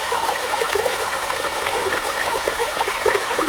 成功里, Puli Township, Nantou County - stream
Small streams, In the middle of a small stream
Zoom H2n MS+ XY+Spatial audio